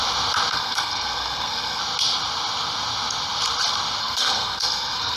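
About six sharp plastic clicks and ticks, irregularly spaced, over a steady faint hiss, from a plastic squeeze bottle of ginger paste being handled and its cap worked open.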